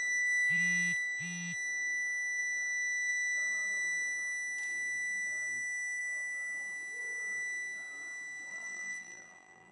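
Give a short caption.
TIG welding arc from a Merkle MobiTIG 180 AC/DC inverter welder, giving a steady high-pitched whine.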